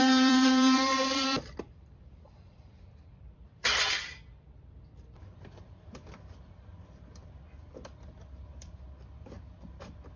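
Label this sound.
drill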